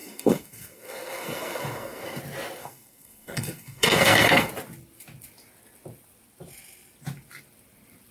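A spoon stirring thick batter in a stainless steel mixing bowl: soft stirring sounds and scattered clinks of metal on metal, with one louder, brief clatter about four seconds in.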